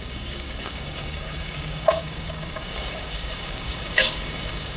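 Sausage slices sizzling faintly in a hot cast-iron Dutch oven while a wooden spoon pushes them around. The spoon knocks sharply against the pot twice, a loud knock about two seconds in and a softer one about four seconds in.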